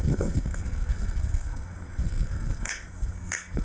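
A broken aluminium piston being handled on a concrete floor: a steady low rumble and small knocks, with two sharp clicks about three and three and a half seconds in.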